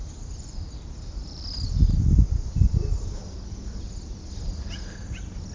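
A flock of Bohemian waxwings calling all at once: many high, thin, trilling calls overlapping. A low rumble on the microphone about two seconds in.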